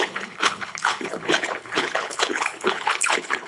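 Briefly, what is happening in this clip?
Close-miked eating sounds: a person chewing rice, kimchi and sea mustard soup, with a steady run of wet mouth clicks and smacks.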